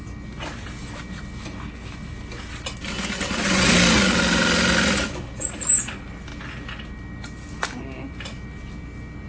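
Juki DU-1181N industrial walking-foot sewing machine stitching in one short run of about two seconds, starting about three seconds in, its motor rising to speed and then holding steady. Light clicks of handling follow as the fabric is taken out.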